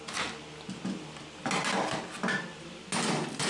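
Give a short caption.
Metal lock parts and a screwdriver being handled and set down on a hard tabletop.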